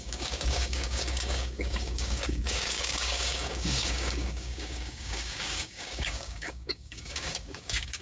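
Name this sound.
paper wrapper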